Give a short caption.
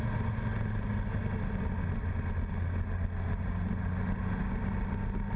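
Honda CBR1100XX Blackbird's inline-four engine on the move.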